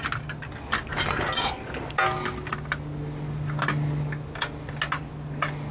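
Scattered light clicks and rustling of small metal, rubber and felt seal rings being handled and pushed into place at a steering knuckle's rear wiper seal, with one brief squeak about two seconds in, over a steady low hum.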